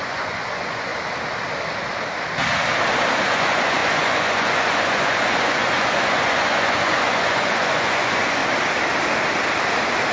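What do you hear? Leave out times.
Fast mountain stream rushing over rocks.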